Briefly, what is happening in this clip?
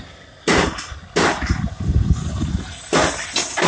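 German-built industrial steam locomotive working.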